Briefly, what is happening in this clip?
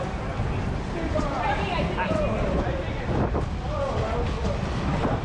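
Steady low rumble of wind on the microphone and inline skate wheels rolling on pavement while skating.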